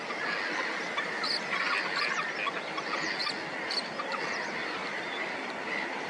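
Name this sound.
bird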